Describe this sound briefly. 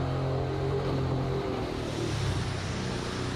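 Mitsubishi Pajero 3.0 V6 engine held at high revs under heavy load as the wheels churn through deep mud.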